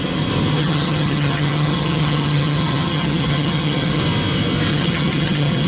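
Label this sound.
tower crane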